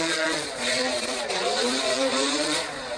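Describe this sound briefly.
Dirt bike engines revving, their pitch rising and falling with the throttle.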